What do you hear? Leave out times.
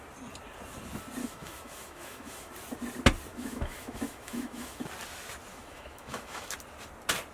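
Thin lavash dough being patted and rubbed by hand on a cushioned bread pad, making irregular soft thuds and rubbing sounds.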